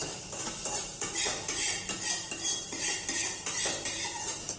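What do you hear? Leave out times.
Green chillies and seeds sizzling in hot oil in an aluminium kadai, with a metal spoon scraping and clinking against the pan as they are stirred.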